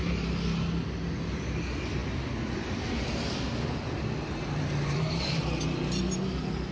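Road traffic rumble: trucks and other vehicles running by, a steady low drone with engine hum. A few light clicks about five and a half seconds in.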